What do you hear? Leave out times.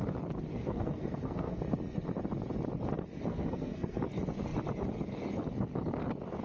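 Honda CRF300L's single-cylinder four-stroke engine running while the bike is ridden.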